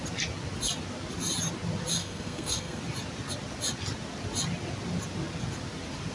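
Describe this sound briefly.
Pencil lettering on drawing paper.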